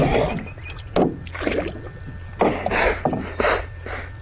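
Irregular knocks and bumps in a small fishing boat, about six in four seconds, the sharpest just over a second in and another near the middle.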